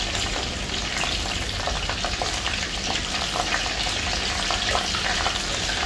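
Steady bubbling and sizzling on the stove, with light scattered clicks and splashes as metal tongs lay pieces of fried tilapia into a pot of boiling broth.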